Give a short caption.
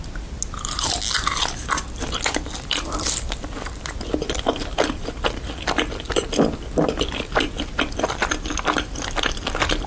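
Close-miked chewing of saucy tteokbokki rice cakes.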